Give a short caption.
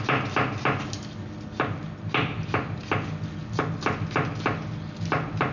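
Cleaver slicing shallots and garlic on a round wooden chopping board.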